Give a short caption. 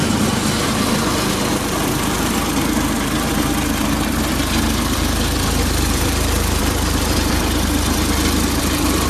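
Deutz three-cylinder diesel engine of a Dimas FS6000D concrete saw running steadily at a constant speed.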